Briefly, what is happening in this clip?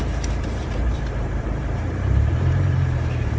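Land Rover engine running at low speed as it drives through a flooded ford, heard from inside the cab.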